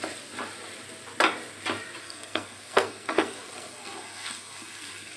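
Wooden spatula stirring grated bottle gourd and scrambled egg in a nonstick frying pan, with about six sharp knocks and scrapes against the pan in the first three and a half seconds, then only a faint frying hiss.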